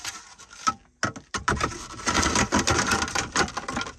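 Plastic interior trim clicking and rattling as it is handled and fitted around the gear shifter: one sharp click about a second in, then a busy run of small clicks and clatter.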